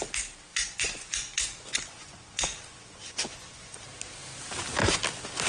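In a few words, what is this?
sofa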